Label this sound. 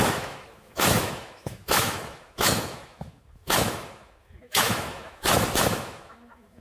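gunshot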